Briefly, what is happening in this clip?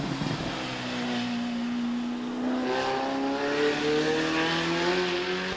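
Zenvo TSR-S's twin-supercharged 5.8-litre flat-plane V8 accelerating away out of a corner.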